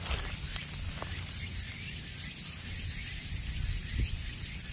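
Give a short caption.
Steady outdoor insect chorus with low rumble underneath.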